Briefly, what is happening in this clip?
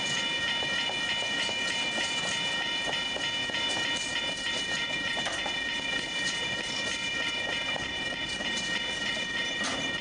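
Freight train of container wagons rolling steadily past, its wheels clicking over the rail joints. A set of steady high-pitched tones sounds over the rumble throughout.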